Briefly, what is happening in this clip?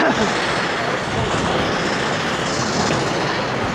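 Small steam launch under way, its steam engine and paddle wheels running with a steady rushing noise of steam and churned water.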